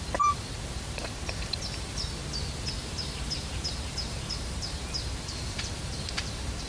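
A faint, quick series of high, falling chirps, about three a second, like a small bird calling. A short louder squeak sounds about half a second in.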